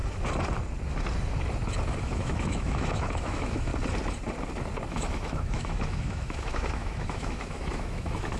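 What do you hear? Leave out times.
Mountain bike descending a downhill race course, heard from an on-board camera: wind buffeting the microphone, tyres on dirt, and frequent knocks and rattles of the bike over rough ground.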